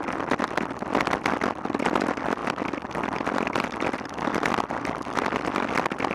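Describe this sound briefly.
Road bicycle rattling hard over cobblestones.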